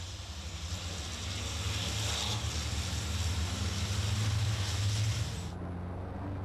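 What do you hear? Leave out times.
Racing trucks' turbo-diesel engines running hard as the trucks lap the circuit.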